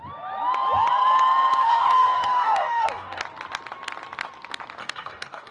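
A crowd cheering and whooping, many voices holding a high shout together, with clapping. The shouting dies away about two and a half seconds in while the clapping carries on.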